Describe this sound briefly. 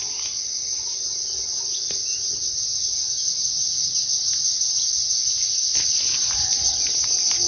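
Steady high-pitched chorus of insects chirring, growing slightly louder, over a faint low rumble.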